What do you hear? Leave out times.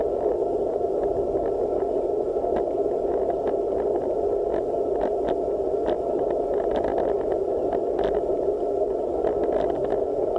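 Steady, muffled rumble of a road bike riding slowly uphill, picked up by a camera mounted on the handlebars.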